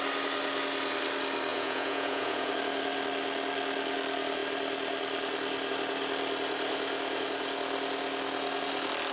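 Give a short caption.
Rockwell BladeRunner tabletop saw running steadily as its reciprocating jigsaw-type blade, fitted for tile, cuts a curve through ceramic tile.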